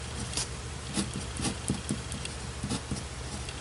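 Nib pen writing on paper: faint, short scratching strokes at an uneven pace as a word is written out.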